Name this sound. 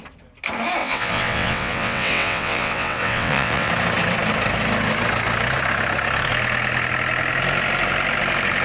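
tractor engine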